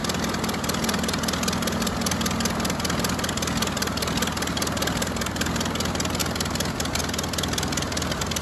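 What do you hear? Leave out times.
A Curtiss OX-5 water-cooled V8 in a 1928 Command-Aire biplane running steadily on the ground, with its propeller turning.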